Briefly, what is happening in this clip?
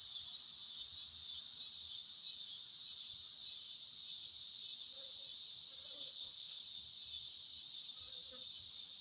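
A loud, steady chorus of insects, a continuous high-pitched shrilling without a break.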